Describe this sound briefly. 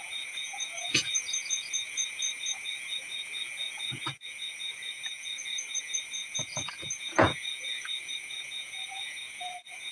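Crickets chirping steadily in a high, rapidly pulsing trill, with a few sharp knocks of objects being set down on a table.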